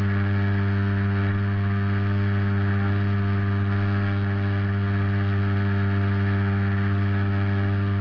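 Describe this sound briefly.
Motor and propeller of a radio-controlled flying wing running at a steady speed: a loud, even drone, heard close up from a camera mounted on the wing.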